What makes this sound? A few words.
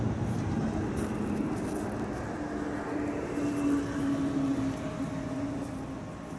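vehicle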